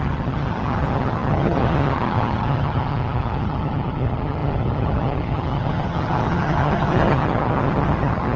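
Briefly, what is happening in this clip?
Wind rushing over a GoPro HERO12 microphone while cycling: a loud, steady low rumble, mixed with the sound of road traffic.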